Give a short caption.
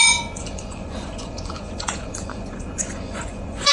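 A black Shiba Inu chewing a small dog treat: faint crunching clicks.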